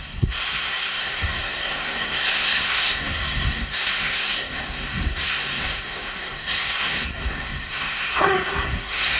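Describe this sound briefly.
Steam locomotives Royal Scot 46100 and Britannia 70000 giving off a loud, steady hiss of steam.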